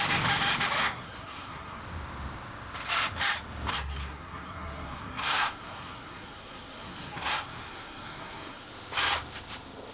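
Husqvarna electric chainsaw run in short bursts as it cuts through small branches: about a second of running at the start, then five brief bursts a second or two apart.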